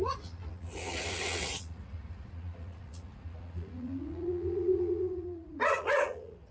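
Cats yowling: long drawn-out calls that glide up and down in pitch, one lasting about two seconds. There is a short hissing burst about a second in and two short sharp cries near the end.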